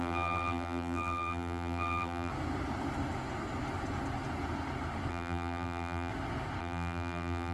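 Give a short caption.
Heavy diesel engines of a Shantui DH17 bulldozer and a dump truck running steadily.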